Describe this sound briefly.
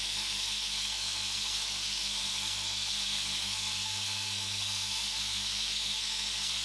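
Belt grinder running with a knife blade of truck spring steel held against the abrasive belt on the platen: a loud, steady grinding hiss over the motor's hum.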